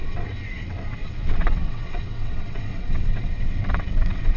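Engine and tyre rumble inside the cabin of an off-road vehicle on a rough, rutted dirt track, with scattered knocks and rattles and a louder clatter near the end.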